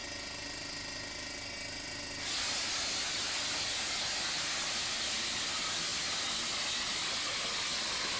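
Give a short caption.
A small air compressor runs steadily.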